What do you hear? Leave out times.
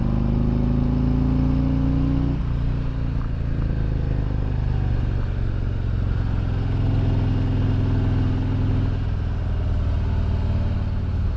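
Harley-Davidson Road Glide's V-twin engine running under way, heard from the rider's seat. Its pitch rises and falls with the throttle through the curves.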